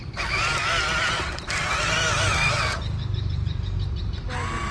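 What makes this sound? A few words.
toy dump truck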